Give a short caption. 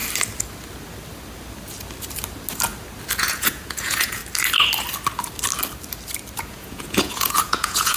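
Thick, stringy clear slime full of foam beads being poured and squeezed out of a plastic bottle, with dense sticky crackling and popping as it stretches and peels away.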